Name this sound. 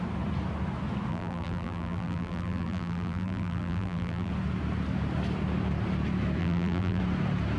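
motor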